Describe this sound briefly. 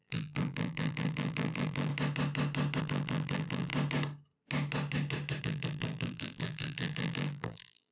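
A homemade steel mallet, its head made from an electric motor's rotor, rapidly striking a wood chisel's capped handle as the chisel cuts into a wooden board.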